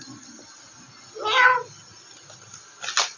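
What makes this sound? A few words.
cat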